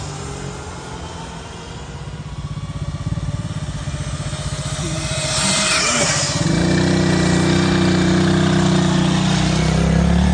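Small motorcycles on the move. A few faint rising engine tones give way, about five and a half seconds in, to a loud rush as a small bike rides past close by. After that a petrol motorcycle engine runs steadily close at hand.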